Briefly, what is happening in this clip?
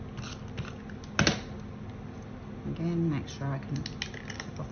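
Hands handling paper and chipboard craft pieces on a table, a bow and clip being fitted to a frame: short scraping rustles and small clicks.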